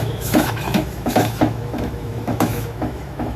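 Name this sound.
kitchen utensils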